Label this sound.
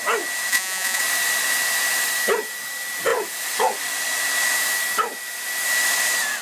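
hair dryer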